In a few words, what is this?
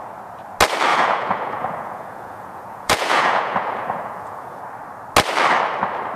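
pistol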